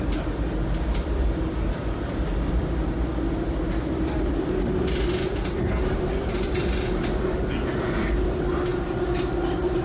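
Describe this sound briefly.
Metra commuter train running.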